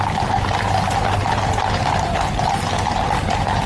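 Shod hooves of several cavalry horses walking on a paved road, a steady stream of overlapping, irregular clip-clops.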